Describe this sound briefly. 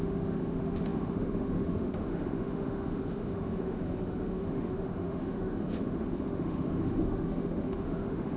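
Steady low rumble and hum of a TTC streetcar in motion, heard from inside, with a few faint clicks.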